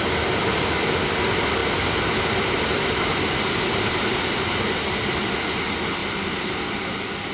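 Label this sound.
electric train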